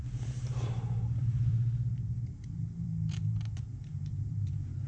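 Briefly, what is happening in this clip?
A steady low machine hum runs throughout. Over it, a few scattered sharp clicks and brief scrapes come from a steel pick working at a snap ring inside a control-arm joint housing, trying to pry it out.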